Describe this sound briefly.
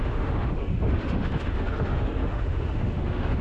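Wind buffeting a handlebar-mounted action camera's microphone on a mountain bike descending dirt singletrack, mixed with tyre noise and the bike rattling over the trail.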